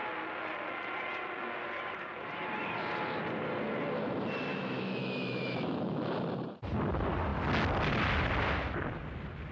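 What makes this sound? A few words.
bomber aircraft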